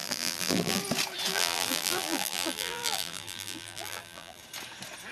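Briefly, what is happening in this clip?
A metal shopping cart rattling and clattering as it rolls fast down a concrete ramp and crashes.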